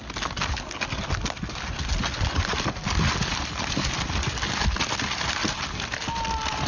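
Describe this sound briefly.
Plastic snack wrappers crinkling and rustling as monkeys grab and pull at a pile of packets.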